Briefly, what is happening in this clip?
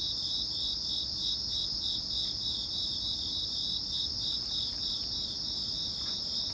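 Crickets chirping in a steady, high-pitched chorus.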